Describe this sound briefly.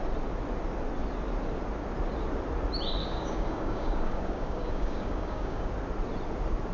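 Outdoor ambience.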